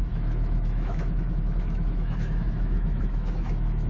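A small runabout boat's outboard motor running steadily with the boat under way.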